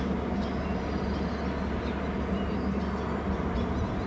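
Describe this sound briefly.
Bald eagles calling in short, high-pitched chittering notes, faint and on and off, over a steady low rumble of background noise.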